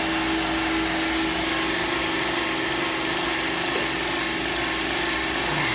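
Short-path wiped-film distillation unit running: a steady mechanical hum with a constant tone, even in level throughout.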